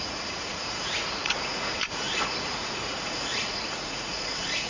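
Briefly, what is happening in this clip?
Insects chirping.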